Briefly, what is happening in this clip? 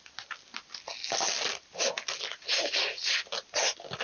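Close-miked crunching bites into the toasted crust of an air-fried BBQ pulled-pork baguette sandwich, with wet, crackly chewing in between.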